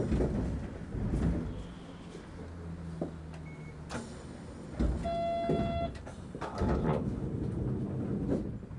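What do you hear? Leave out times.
Inside a standing Toden Arakawa Line streetcar.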